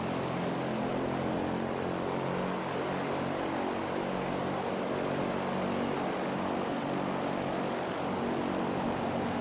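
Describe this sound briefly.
Lockheed P-38F Lightning's twin Allison V-1710 liquid-cooled V-12 engines running together, loud and steady.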